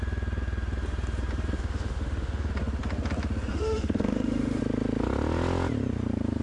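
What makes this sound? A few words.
ATV engine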